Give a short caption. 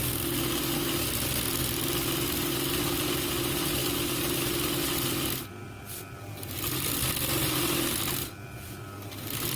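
RANEW 130 zigzag embroidery machine running steadily as it stitches free-motion embroidery, a steady hum.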